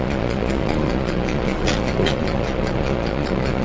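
Small metal pendants and their plastic packaging handled on a desk, giving a few light clicks about halfway through, over a steady room hum with a fast, faint regular ticking.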